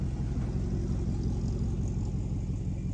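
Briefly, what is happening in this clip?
1970 Chevrolet C10's 305 small-block Chevy V8 running as the truck drives past.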